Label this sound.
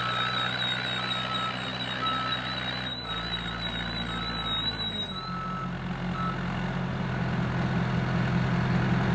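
backhoe loader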